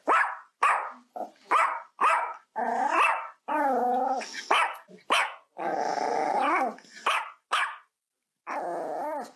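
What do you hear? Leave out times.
A dog barking and growling in a string of short separate calls, several with a pitch that wavers up and down, with dead silence between them.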